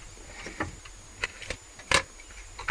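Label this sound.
handling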